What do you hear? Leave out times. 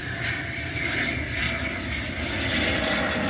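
Fighter jets flying past close overhead on approach to the airfield.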